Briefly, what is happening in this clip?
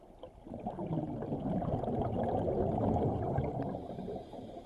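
Scuba diver breathing through a regulator underwater.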